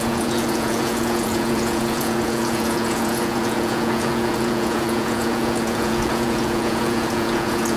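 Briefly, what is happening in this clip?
Fuel-diluted oil draining in a steady stream from a riding mower engine's crankcase into a container, with a steady hum underneath. The crankcase has flooded with gasoline, nearly a gallon of it.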